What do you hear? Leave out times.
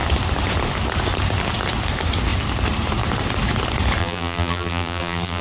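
Steady rain falling on a wet, puddled path and the grass and bushes beside it, with many separate drop ticks over an even hiss and a low rumble underneath.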